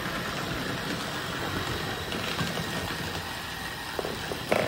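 Hornby D49/1 OO-gauge model locomotive with a ring-field motor, running along the track with a faint, steady running sound, and one sharp click near the end.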